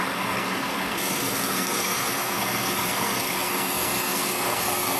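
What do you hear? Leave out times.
Ellis 3000 metal-cutting band saw with a 220-volt three-phase motor, running steadily.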